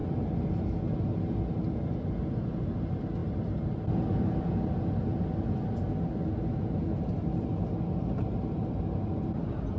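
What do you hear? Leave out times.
Steady cabin noise of a Boeing 777-300ER airliner in cruise: a low, even rush of airflow and engine noise, with a faint thin hum tone that comes and goes.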